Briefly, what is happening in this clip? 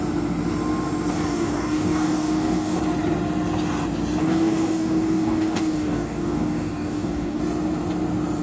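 JCB 3DX backhoe loader's diesel engine running steadily under digging load, its note stepping up a little now and then, with a few short knocks.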